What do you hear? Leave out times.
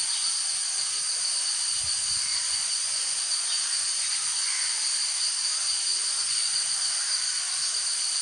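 Steady high-pitched drone of an insect chorus.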